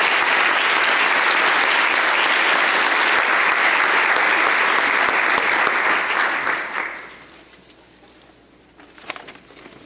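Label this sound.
audience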